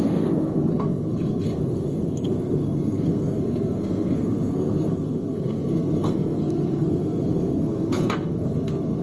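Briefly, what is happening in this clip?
Gas burner firing into a home-built barrel furnace to melt a crucible of brass scrap: a steady loud rumble, with sharp ticks now and then.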